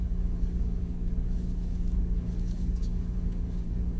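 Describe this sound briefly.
A steady low mechanical hum, with a few sharp clicks and taps at intervals from small parts and tools being handled on a workbench.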